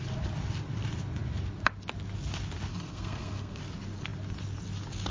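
Lumps of dry clay soil crushed and crumbled in bare hands, crunching and crackling as grit and dust trickle out. One sharp snap about one and a half seconds in.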